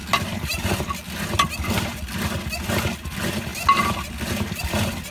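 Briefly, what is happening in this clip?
Wooden churning stick spun back and forth by a rope in a clay pot of sheep's-milk curd, churning it towards butter: rhythmic swishing with sharp clicks as the stick knocks and reverses.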